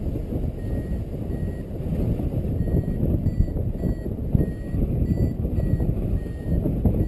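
Airflow rushing over the microphone in paraglider flight, with a flight variometer beeping in short pips about two or three times a second, the climb tone that signals rising air.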